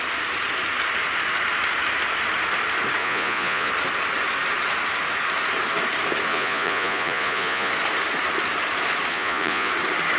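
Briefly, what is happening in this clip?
Model train running past on the layout track: a black tank locomotive hauling maroon coaches. The motor and wheels on the rails make a steady rattling rumble, with rapid clicks.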